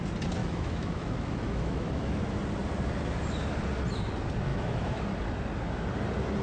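Steady city street traffic noise from cars, with a few short high chirps about three and a half to four seconds in.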